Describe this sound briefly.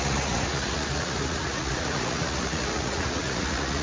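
Cruise boat's engine running steadily under way, a low drone under the rushing wash of the wake and spray along the hull.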